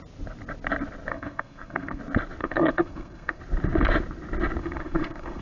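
Irregular knocks, clicks and rubbing from fishing rods and multiplier reels being handled in a small boat, with a louder bump about four seconds in.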